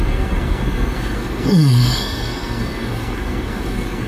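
A woman's short sigh, falling steeply in pitch, about two seconds in, over a steady low hum inside a car.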